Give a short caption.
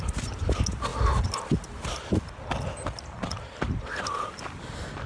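Running footsteps during a shuttle sprint: a quick, uneven string of thumps and knocks, mixed with the rubbing and jostling of a phone carried in the runner's hand.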